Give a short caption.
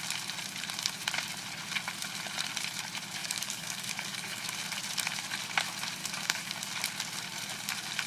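Burning wooden house crackling, with frequent sharp pops scattered throughout, over the steady low hum of an idling engine.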